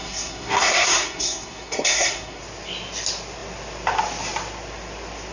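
Plastic lunch box and cutlery clattering on a counter as a lunch is packed: a handful of short knocks and rattles, the loudest about half a second in.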